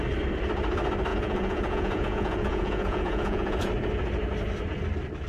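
Cat D9H bulldozer's D353 diesel engine running loudly, then winding down near the end as the throttle lever is pulled to shut-off. The engine stopping shows the new throttle linkage closes the fuel at the injection pump.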